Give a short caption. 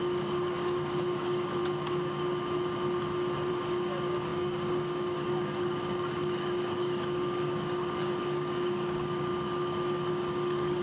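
Airbus A321 cabin noise while taxiing: the jet engines at idle give a steady hum with a steady whine on top, heard from inside the cabin over the wing.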